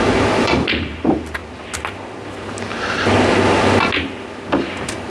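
Snooker balls clicking: the cue tip strikes the cue ball and it knocks into an object ball, followed by further sharp ball-on-ball and cushion knocks as the balls run around the table, the loudest pair about three and a half seconds in.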